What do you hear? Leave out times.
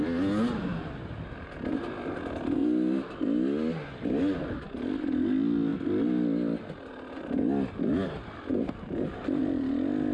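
Dirt bike engine revving up and dropping off again and again as the throttle is opened and closed through the turns and obstacles of a dirt track. There is some clatter from the bike, heard close from on the bike.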